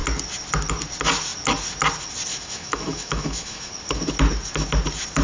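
Pen writing on paper: a faint, irregular run of short scratching strokes and taps, several a second.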